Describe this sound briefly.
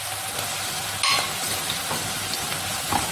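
Chopped capsicum sizzling in melted butter in a pan while flour is sprinkled in.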